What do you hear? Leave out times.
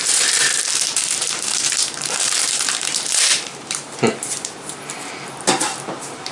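Cardboard box packaging being handled and opened.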